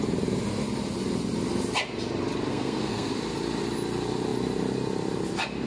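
A large truck's engine running steadily as the truck drives slowly past close by, with two short sharp clicks, about two seconds in and near the end.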